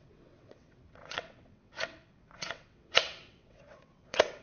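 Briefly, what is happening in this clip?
Irregular plastic clicks and taps of a handheld drone transmitter being handled and turned over, its sticks and buttons worked by thumb.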